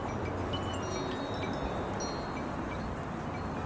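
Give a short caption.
Wind chimes tinkling with scattered, short, high ringing notes over a steady hiss of wind.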